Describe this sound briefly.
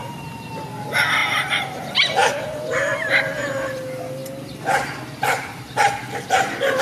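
A group of dogs fighting and squabbling.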